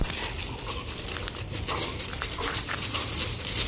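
Two dogs, a Belgian Malinois and a mixed-breed, play-fighting on gravel: an irregular scuffle of paws and bodies on the stones, with dog sounds. A single sharp knock just after the start is the loudest sound.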